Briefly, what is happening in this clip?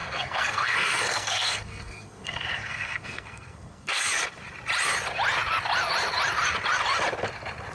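Radio-controlled monster truck's electric motor and drivetrain whining up and down in pitch as it accelerates and slows in repeated passes, with its tyres spinning and churning wet mud.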